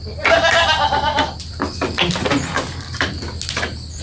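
A goat bleats once, a quavering call about a second long, followed by a few faint scattered knocks.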